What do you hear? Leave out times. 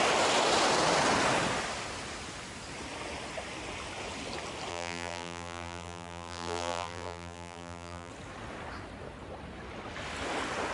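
Small waves lapping and washing onto a sandy beach along a calm bay, coming in as irregular surges.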